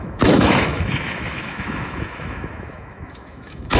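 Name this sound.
rifle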